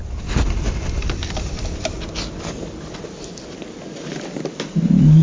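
Wind buffeting an action camera's microphone, with scattered light clicks and rustles of wiring and plastic parts being handled. A brief low hum comes about four and a half seconds in.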